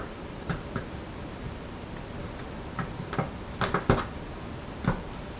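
A handful of light, irregular clicks and taps as a sleeved power-supply cable and its connector are handled and laid across cardboard.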